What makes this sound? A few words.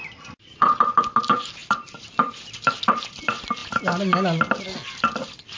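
ladle and pan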